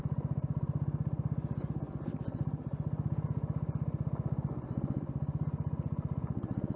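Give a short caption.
Royal Enfield single-cylinder motorcycle engine running steadily at low road speed.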